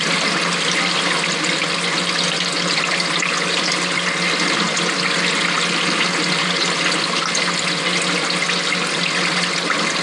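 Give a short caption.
Water trickling and splashing steadily in an aquarium sump, with scattered small ticks and a steady low hum underneath.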